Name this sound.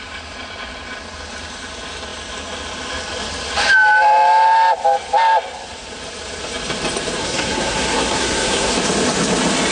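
steam train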